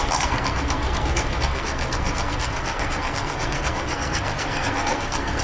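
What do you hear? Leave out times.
Whole nutmeg rasped against a small stainless-steel hand grater in quick, repeated strokes.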